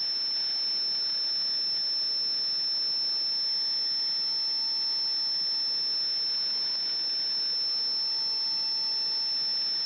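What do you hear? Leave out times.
Helicopter's turbine engines and rotor running, heard from inside the cabin: a loud, steady whine with one constant high tone over a dense rushing noise.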